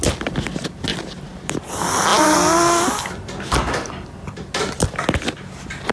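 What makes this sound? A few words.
cat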